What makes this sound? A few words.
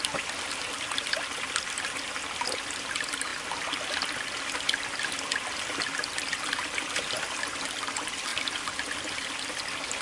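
stream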